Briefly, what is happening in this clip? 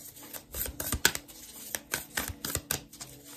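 A deck of tarot cards being shuffled by hand.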